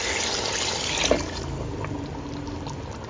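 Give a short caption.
Hot beef stock (yakhni) poured into a pot of braised beef, splashing into the pot.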